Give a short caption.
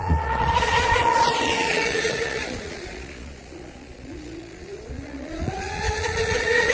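Twin electric motors of a Minicat 820 EP RC catamaran whining at speed in two runs.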